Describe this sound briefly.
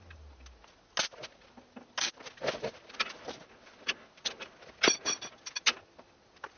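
MIG tack welding on a steel-and-rebar truss beam.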